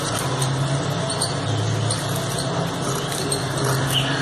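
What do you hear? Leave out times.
Scissors making many small snips into a strip of crepe paper, cutting a fine fringe along its edge, over a steady low hum.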